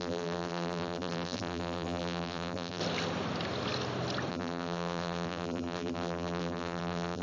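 Steady wash of wind and sea around a kayak, with small water splashes and drips ticking against the hull.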